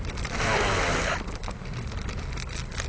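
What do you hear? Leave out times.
Steady low rumble of a vehicle moving along a street.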